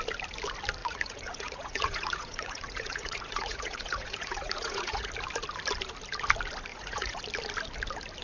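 Shallow canal water trickling and gurgling steadily through a narrow gap in a mud bank where a bamboo fish trap is set, with a brief louder splash about six seconds in.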